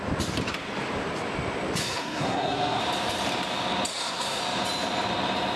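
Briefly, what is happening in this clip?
Semi-automatic tube filling and sealing machine running, a steady mechanical noise broken by repeated sharp clacks of its moving parts.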